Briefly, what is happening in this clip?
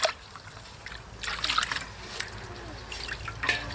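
Water sloshing and splashing in a metal basin as a raw, opened duck carcass is washed by hand, in uneven bursts, with water trickling and dripping off as the bird is lifted.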